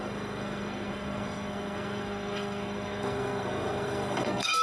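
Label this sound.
motor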